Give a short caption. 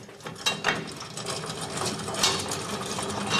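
Cast-iron gearing of an antique hand-operated washing machine clattering and clicking as its flywheel is turned, the rack-and-pinion drive with a curved gear rocking a floating dolly agitator back and forth.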